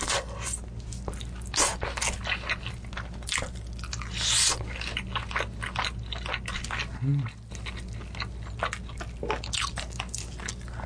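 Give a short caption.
Close-miked eating of a soft braised chicken drumstick in spicy sauce: biting and pulling meat off the bone and chewing it, with many sharp wet mouth clicks and a few longer sucking noises.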